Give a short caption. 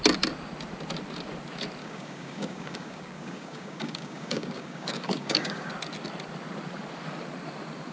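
Scattered light knocks and clicks on a plastic fishing kayak, over a soft steady wash of water.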